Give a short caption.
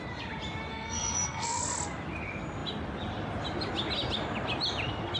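Songbirds singing.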